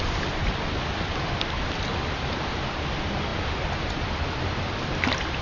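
Shallow river water running steadily over a rippling riffle, with a couple of faint clicks about two seconds and five seconds in.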